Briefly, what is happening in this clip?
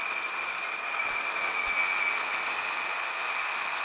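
Metal lathe running with a boring bar taking a pass inside a drilled bore, one of several passes made to open the bore out. A steady high whine runs throughout.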